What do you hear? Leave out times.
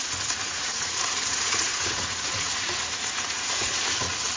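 Chicken feet sizzling in a hot non-stick wok while a wooden spatula stirs and scrapes them.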